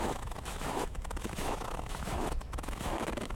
cold saturday afternoon, steps in the frozen snow, cable rubbing on the tripod leg
the motorway will pass through this point
the federal motorway 100 connects now the districts berlin mitte, charlottenburg-wilmersdorf, tempelhof-schöneberg and neukölln. the new section 16 shall link interchange neukölln with treptow and later with friedrichshain (section 17). the widening began in 2013 (originally planned for 2011) and will be finished in 2017.
january 2014